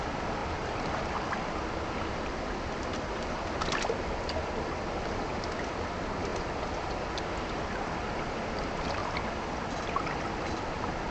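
Stream water running over rocks, a steady rushing, with a few faint clicks, the clearest about three and a half seconds in.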